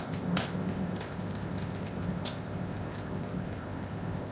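A person eating French fries: a few soft clicks and rustles from chewing and from a paper fries holder, over a steady low hum.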